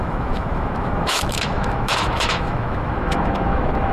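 Two quick volleys of sharp bangs, three or four cracks each, about a second apart, over a steady low wind rumble.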